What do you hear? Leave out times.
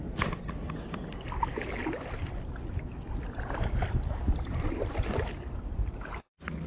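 Water lapping and small splashes around a plastic kayak, with scattered knocks and clicks from gear being handled in the boat.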